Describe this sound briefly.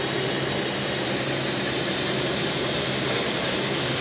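Handheld gas torch burning with a steady hiss, heating a tight-fitting transmission coupler on the crankshaft end so it will come off.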